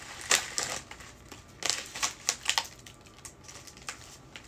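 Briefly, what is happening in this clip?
Clear plastic zip bag of freeze-dried candy crinkling and crackling as it is handled and opened.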